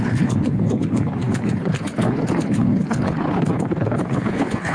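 Water buffalo bull's hooves clip-clopping quickly on asphalt as it runs pulling a two-wheeled cart, over a steady rumble of road and wind noise.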